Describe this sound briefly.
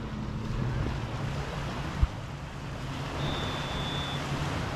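Surf washing onto a sand beach and wind on the microphone, over a steady low engine hum.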